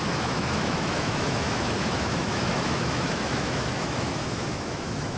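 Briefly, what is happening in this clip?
A swollen river rushing over a low concrete weir: a loud, steady rush of white water. The river is running high, fast and muddy after a night of heavy rain.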